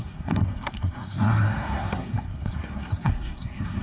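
A handful of small clicks and a brief scraping stretch about one and a half seconds in: a screwdriver backing a small screw out of the plastic blend door actuator linkage, and the loose screw being handled.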